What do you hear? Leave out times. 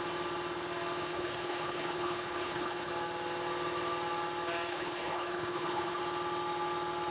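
Router spindle on a Torchmate CNC table running steadily as it cuts wet stone. It is a constant high whine made of several steady tones, holding an even level throughout.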